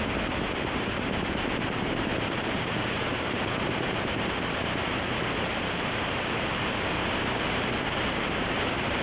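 Steady rushing, rumbling noise with a fast irregular crackle, picked up by a fixed outdoor camera's microphone while the earthquake shakes the town and buildings collapse. Right at the end, a louder, brighter rushing sound cuts in.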